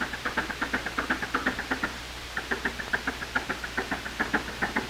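Rapid, even knocking, about six knocks a second, over a steady low hum.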